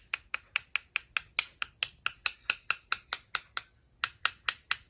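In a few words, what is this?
paintbrush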